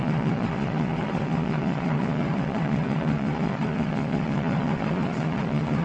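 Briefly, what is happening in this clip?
Metal lathe running with a steady hum, its motor and drive at a constant speed.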